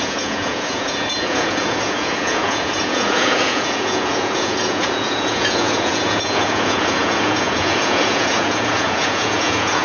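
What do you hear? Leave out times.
Freight train of loaded tank cars rolling steadily past, its wheels rumbling and clattering over the rail joints.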